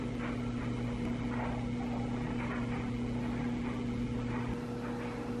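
A steady low hum of a few fixed tones, with faint scattered rustles and light taps.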